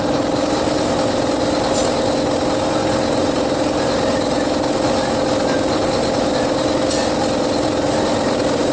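A motor running steadily: a constant, unchanging hum.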